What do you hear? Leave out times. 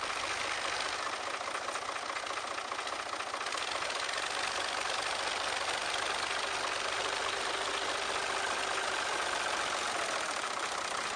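A 1966 Ford 4000 tractor's three-cylinder engine idling after a cold start.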